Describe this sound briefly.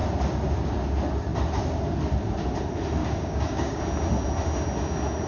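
Interior ride noise of an R68A subway car running along the line: a steady, heavy rumble of wheels on rail, with scattered sharp clicks as the wheels pass over rail joints and a thin steady high whine.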